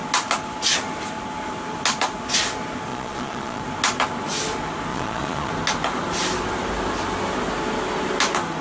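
Envow Mono cordless desk fan running with a steady rushing of air and a faint motor whine, while its control is pressed with a pair of sharp clicks about five times to change the fan speed; the running sound grows a little stronger after the middle.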